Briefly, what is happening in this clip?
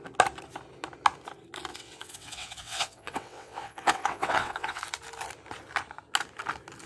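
A toy car's blister pack being torn open by hand: the clear plastic blister crinkling and crackling as it is pulled from its cardboard backing card, which tears, with many irregular sharp clicks.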